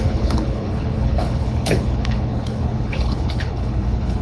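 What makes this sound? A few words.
door lock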